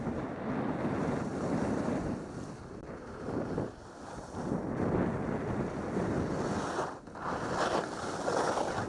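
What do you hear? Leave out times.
Wind rushing over a helmet camera's microphone during a ski descent, mixed with the hiss and scrape of skis on packed snow. The sound swells and fades with each turn, hissier in the stronger surges.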